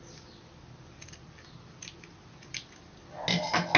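Steel scissors snipping satin ribbon close to an organza bow: a few faint, separate clicks of the blades. A louder scraping rustle of handling builds near the end.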